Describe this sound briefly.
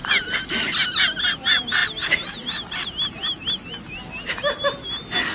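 A cat chewing a green sprig.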